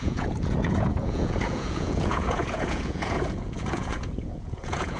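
Wind buffeting the microphone, with the rustle and patter of a wet cast net being handled over the livewell.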